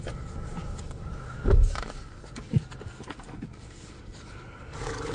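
Handling noise from the phone and menu in a vehicle cab: faint rustling and scraping, with one dull thump about a second in and a softer click a second later.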